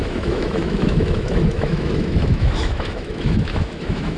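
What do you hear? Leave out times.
Wind buffeting the microphone and tyre rumble from a bicycle rolling along a road, a steady low noise with a few sharp clicks or knocks.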